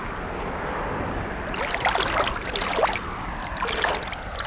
river Drava, Dvorjane - feet, gravel-stones, mud, microphones